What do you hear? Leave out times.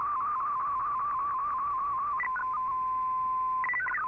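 Shortwave MFSK digital-mode signal from an Icom IC-R8600 receiver, carrying a picture transmission: a single tone around 1 kHz that warbles rapidly as the image is sent.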